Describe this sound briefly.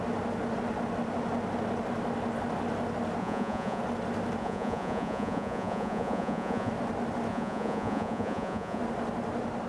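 A car ferry's engines and machinery running with a steady, many-toned hum under a rushing noise, heard from the open deck.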